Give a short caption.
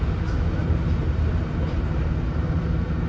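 Leyland Atlantean AN68/1R double-decker bus under way, its rear-mounted Leyland O.680 diesel running steadily with road noise.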